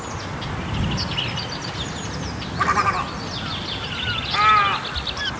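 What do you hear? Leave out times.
White-browed crake calling, starting a moment in: bursts of harsh, nasal chattering notes.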